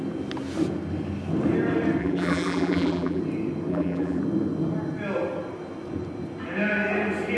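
People's voices making long, wavering, bleat-like sounds without clear words.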